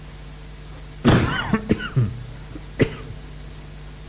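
A person coughing: one loud cough about a second in, followed by a few smaller coughs, then one more short cough about three seconds in.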